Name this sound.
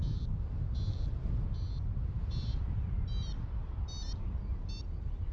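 variometer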